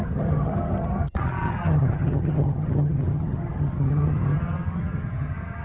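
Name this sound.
race car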